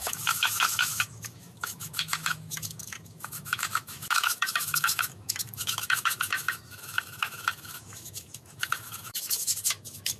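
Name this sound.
pressure washer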